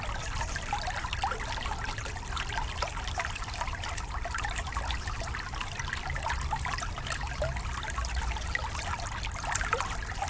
Court-St.-Étienne, Belgique - A river
A small river, called "Le Ry d'Hez".